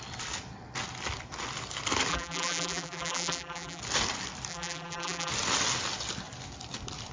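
Thin clear plastic bag crinkling in irregular bursts as it is handled, opened and the packed fabric apron and kit pieces are slid out of it, with a short pause about a second in.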